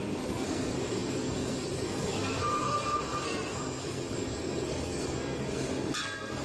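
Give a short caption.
Steady machine noise of a steel-fabrication workshop, with metallic clinks and knocks of steel gas-cylinder parts being handled.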